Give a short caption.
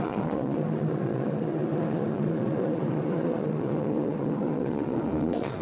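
Tin Knocker 24-gauge Pittsburgh lock former running, its motor and forming rollers giving a steady hum while a sheet-metal duct blank feeds through them to roll the Pittsburgh seam, with scattered rattles and knocks from the sheet.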